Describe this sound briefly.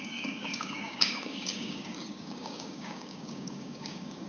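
Close-up wet eating sounds of a person eating soft khichdi by hand: fingers squishing and scooping the sticky rice and lentils, and lips smacking while chewing, heard as a steady run of small wet clicks.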